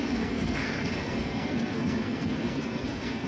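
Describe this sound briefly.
Passing Indian Railways express train of LHB coaches: the steady rumble of wheels on the track, with repeated clicks as the wheels run over rail joints.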